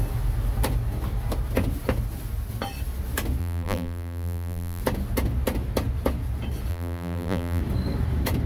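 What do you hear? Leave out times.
Cleaver chopping grilled meat on a wooden block.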